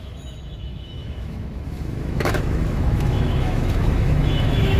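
Street background noise: a low traffic rumble that grows louder a little over two seconds in, with a single sharp knock about two and a half seconds in.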